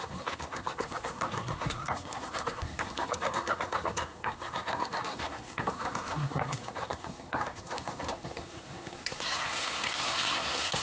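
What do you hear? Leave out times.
A utensil scraping and knocking in a metal cooking pan, with irregular sharp clicks.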